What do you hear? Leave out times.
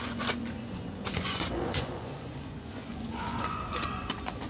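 Plastic laptop case being pried apart by hand: irregular clicks and creaks with a few sharp snaps.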